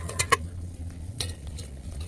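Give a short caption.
Stainless steel camp pot, its lid and a coat-hanger wire clip clinking and scraping together as the lid is fitted and clipped on. Light metallic clicks come scattered throughout.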